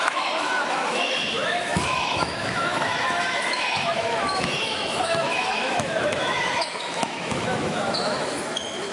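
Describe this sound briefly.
Basketball game sounds in a gym: the ball bouncing on the hardwood court, sneakers squeaking, and spectators' and players' voices and shouts, all echoing in the large hall.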